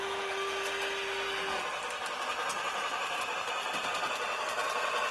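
HO-scale model of a large articulated steam locomotive running along the track, giving a steady mechanical whir of motor, gearing and wheels with faint clicks. A steady low hum stops about two seconds in.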